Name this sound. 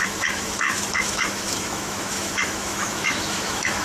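duck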